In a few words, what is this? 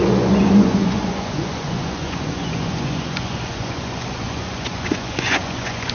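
background hum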